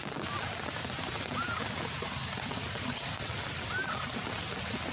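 Steady rain pattering on wet ground, with two short, faint high calls, one about one and a half seconds in and one about four seconds in, each rising then falling, from a newborn long-tailed macaque.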